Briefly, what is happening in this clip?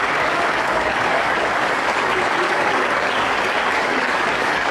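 A roomful of people applauding, steady and unbroken.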